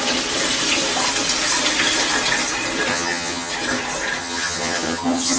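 Kitchen tap running water into a plastic milk jug, filling it to measure out half a litre. The flow becomes uneven and a little quieter about four and a half seconds in.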